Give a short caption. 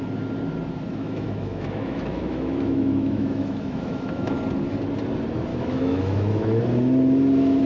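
Lotus Emira's supercharged 3.5-litre V6 idling steadily.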